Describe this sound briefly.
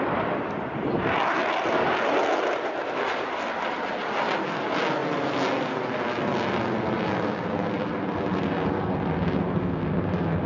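F-35 Lightning II fighter jet's single afterburning turbofan engine, a loud jet roar as it passes and climbs.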